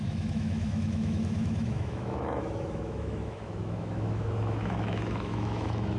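Classic VW Beetle's engine running as the car rolls slowly past, a steady, good-sounding exhaust note that drops back about one and a half seconds in. A deeper steady engine note takes over later.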